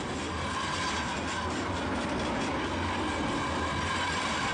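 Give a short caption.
Modern low-floor electric tram running past at close range: steady rumble of steel wheels on the rails, with a faint high whine.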